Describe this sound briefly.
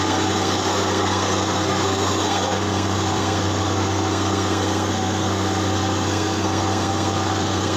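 Well-drilling machinery's engine running steadily, with the rush of water and air jetting out of a freshly struck borehole.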